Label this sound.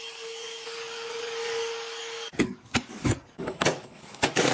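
floor cleaner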